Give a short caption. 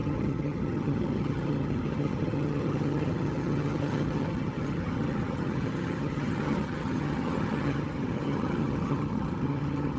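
Empty freight wagons of a TasRail container and log train rolling steadily past at a level crossing: a continuous rumble of steel wheels on the rails.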